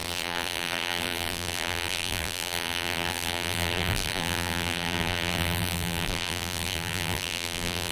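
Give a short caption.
Oxy-fuel cutting torch hissing steadily as it cuts through a rusted steel floor plate, with a few sharp cracks along the way.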